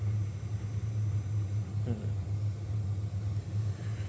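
Steady low hum from the running Elegoo Neptune 4 Pro 3D printer, its nozzle heated for loading filament, with a brief faint sound about two seconds in.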